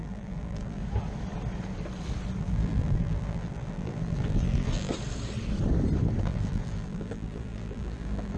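Outboard motor running with the boat under way, wind buffeting the microphone and water rushing past the hull. A few light knocks show up along the way.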